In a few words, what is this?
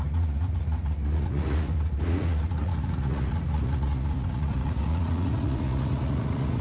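car engine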